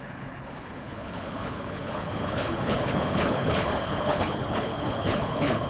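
A Prague Škoda 14T low-floor tram passing close by, its wheels clicking sharply and repeatedly over the rail joints, with the sound growing louder as it nears. A falling electric whine sounds near the end.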